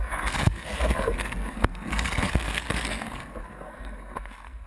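Broken wave's whitewater rushing and splashing over the nose of a surfboard, with a few sharp knocks of water against the board-mounted camera and a low rumble. It starts suddenly and eases off near the end.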